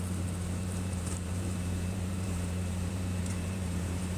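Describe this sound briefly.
Large diesel engine of a tracked slipform concrete paver running with a steady low drone.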